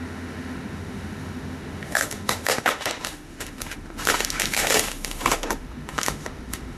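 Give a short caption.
Plastic packaging and the cardboard box of a candy-making kit being handled and unpacked, crinkling and crackling in several short spells with pauses between.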